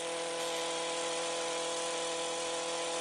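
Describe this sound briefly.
Handheld shaft-mounted power edger with a toothed disc blade running at a steady speed as it cuts the turf edge of a sand bunker.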